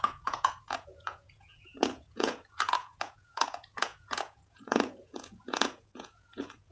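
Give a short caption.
A person biting into a block of chalk and chewing it.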